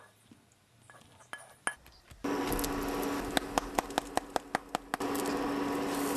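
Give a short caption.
Kitchen food-preparation sounds.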